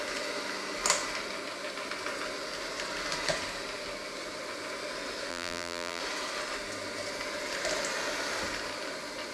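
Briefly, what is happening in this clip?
Electric hand mixer with dough hooks running steadily as it kneads dough in a stainless steel bowl, with occasional clacks of the hooks against the bowl.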